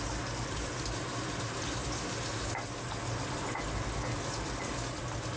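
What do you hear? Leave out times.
Fish frying in oil in a pan, a steady sizzle with scattered sharp pops and clicks, over the scrape and knock of a stone pestle crushing chillies and shallots in a stone mortar.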